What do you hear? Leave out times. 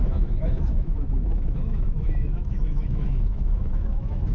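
Car engine and tyre rumble on a rough dirt road, heard from inside the vehicle, steady throughout. Voices come and go over the rumble.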